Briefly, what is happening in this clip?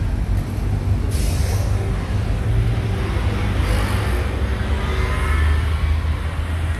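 Low rumble of motor vehicle engines in street traffic.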